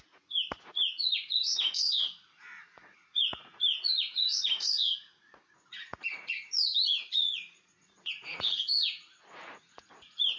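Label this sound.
bird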